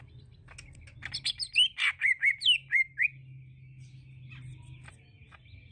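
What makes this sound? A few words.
leafbird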